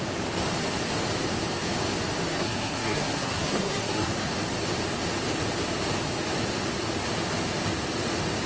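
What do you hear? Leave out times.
Steady cabin noise inside a Dassault Falcon 50 business jet in flight: a constant rush of airflow and the drone of its three rear-mounted turbofan engines, with a steady hum underneath.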